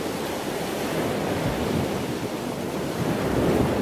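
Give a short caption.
Ocean surf: waves washing onto a shore.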